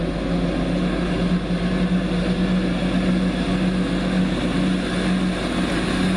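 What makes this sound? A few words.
diesel train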